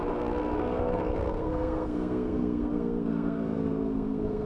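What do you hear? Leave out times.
Motorcycle engine running while riding in traffic, its pitch slowly sinking and rising with a few sudden jumps as the throttle and speed change, over a steady rush of wind and road noise.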